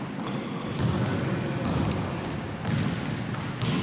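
Basketball being dribbled on a hardwood gym floor as players run up the court, with footsteps and a few short, high sneaker squeaks.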